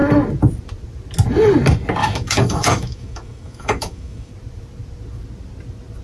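Hornady Lock-N-Load AP press and its case-activated Hornady Bench Rest powder measure worked by hand as a powder charge is thrown: a handful of sharp clicks and clacks over about two seconds, the loudest near the middle.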